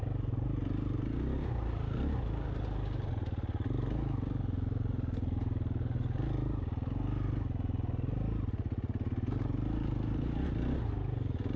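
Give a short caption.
KTM 350 enduro motorcycle's single-cylinder four-stroke engine running continuously while being ridden, its note rising and falling with the throttle.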